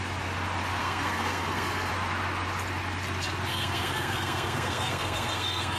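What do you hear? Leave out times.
Kubota combine harvester's diesel engine running steadily as the crawler machine moves on steel loading ramps.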